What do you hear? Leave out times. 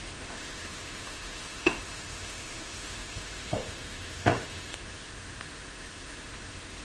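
Chopped onion, garlic and carrots sizzling in oil in a pan as they are stirred, a steady frying hiss with many small pops and clicks.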